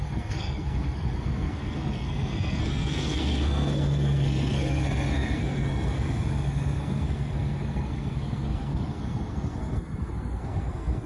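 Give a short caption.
Wind rumbling on the microphone over road traffic.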